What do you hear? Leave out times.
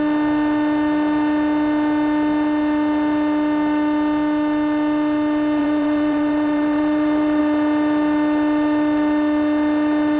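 Motor and propeller of a model aircraft running at steady throttle, heard from the camera it carries: one constant, unwavering buzzing hum with many overtones.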